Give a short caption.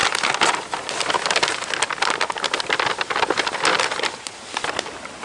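Brown paper bag rustling and crinkling as it is handled, with fat rubbed along its inside.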